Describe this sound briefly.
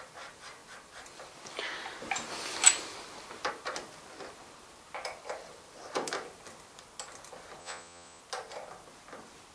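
Clamping nut being screwed by hand onto a Dumore 44 tool post grinder's spindle to hold the grinding wheel.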